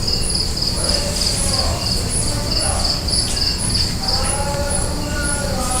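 Crickets chirping steadily, with evenly spaced pulsed chirps about twice a second and a fainter, higher trill alongside.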